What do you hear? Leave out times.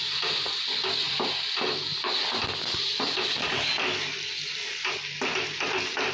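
Wooden spatula stirring and scraping a mash of roasted aubergine, peas and tomato in a non-stick frying pan, with irregular soft knocks of the spatula against the pan over a steady sizzle of the frying mash.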